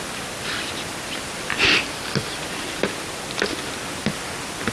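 A single short sniff, then four sharp clicks at an even pace, about two-thirds of a second apart.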